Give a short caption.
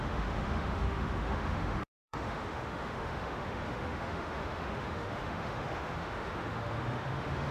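Steady outdoor rumble and hiss.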